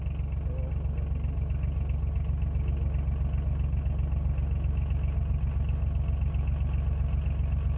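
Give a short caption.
A vehicle engine running steadily at low speed: a deep, even drone with a fast regular pulse.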